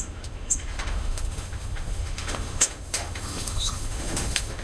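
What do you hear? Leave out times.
Aviary birds flapping their wings as they fly about.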